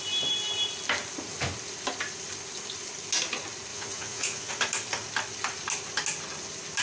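Soaked rice frying in hot ghee in a nonstick kadhai: a steady sizzle with many irregular sharp crackles and pops, coming more often in the second half, as the wet grains are lightly fried.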